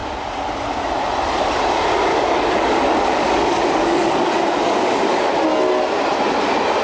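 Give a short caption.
Diesel-hauled freight train of hopper wagons passing close by, the wagons rumbling and clattering over the rail joints.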